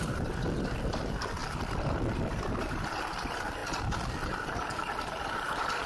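Diesel engines of a Kubota MU4501 and a John Deere 5055 tractor running steadily under load, each driving a rotary tiller through dry soil, the Kubota closest.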